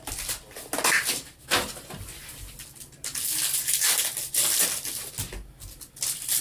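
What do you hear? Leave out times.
Handling of a cardboard trading-card box and its foil-wrapped packs on a table: irregular clicks, knocks and rustles as the box is opened and the packs are taken out and stacked.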